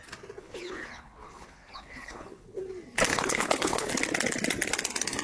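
Domestic pigeons cooing, several low rising-and-falling coos in a row. About three seconds in, a loud, rapid rustling noise takes over for about two seconds, then cuts off.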